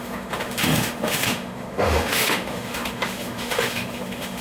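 Gift-wrapping paper being rustled and torn by hand in short, irregular crinkling bursts as a present is unwrapped, with a soft thump about two seconds in.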